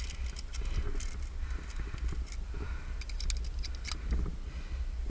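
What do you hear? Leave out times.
Steady wind rumble on a body-worn camera's microphone.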